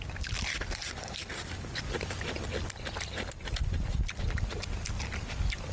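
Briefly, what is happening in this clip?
Close-up sounds of a person eating soft stewed pork: wet chewing and smacking with many small clicks, over a steady low rumble.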